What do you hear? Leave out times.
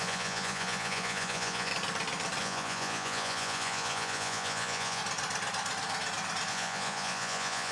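A few clicks and knocks.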